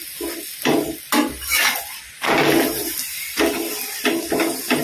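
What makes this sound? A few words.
spatula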